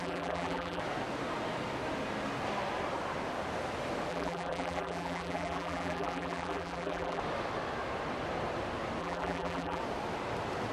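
Steady din of a large, echoing indoor shopping-mall atrium: a continuous wash of crowd hubbub and distant voices with no single sound standing out.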